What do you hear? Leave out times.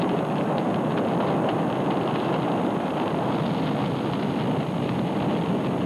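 A steady, dense rumbling noise with no clear rhythm or pitch, loud throughout.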